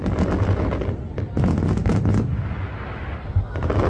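Aerial fireworks bursting overhead in a finale barrage: dense volleys of bangs and rapid crackling, coming in several waves over a constant low rumble.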